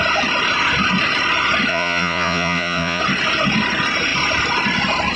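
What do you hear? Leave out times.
Tractor-driven mobile rice mill running steadily while it discharges milled grain into a sack.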